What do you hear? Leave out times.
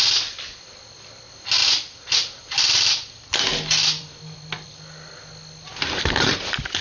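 Airsoft guns firing in quick bursts, a rapid clatter of clicks.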